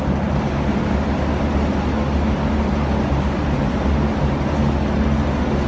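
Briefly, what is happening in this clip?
Steady low mechanical hum of an underground metro station's machinery and ventilation, an even drone with a few fixed low tones that doesn't change.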